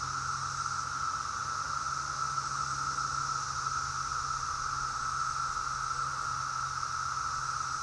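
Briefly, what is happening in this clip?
Dense chorus of Brood X periodical cicadas: a steady, unbroken drone.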